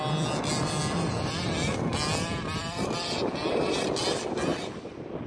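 1/5-scale Losi 5ive-T RC truck's OBR 47cc two-stroke gas engine revving hard as the truck accelerates away across loose sand, its pitch swinging up and down about halfway through. Wind buffets the microphone.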